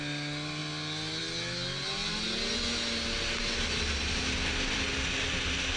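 Snowmobile engine running under throttle while riding along a snowy trail, its pitch climbing about one and a half seconds in and again near the end as speed picks up. A low rumble grows beneath it from about halfway.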